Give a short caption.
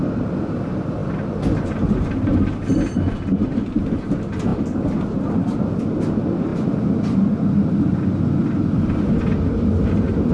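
Tram running along its track: a steady rumble of wheels on rails with scattered clicks over rail joints.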